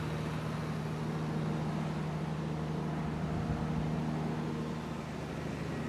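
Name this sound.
diesel generator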